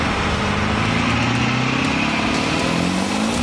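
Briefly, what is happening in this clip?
A motor vehicle engine revving.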